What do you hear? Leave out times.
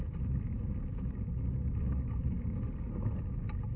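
Steady low rumble of a mountain bike being ridden along a dirt trail, with wind on the microphone and tyre noise, and a few faint clicks.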